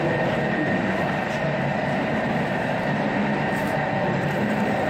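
Stainless-steel dumpling-making machine running, a steady mechanical hum with a faint high whine and a few light clicks.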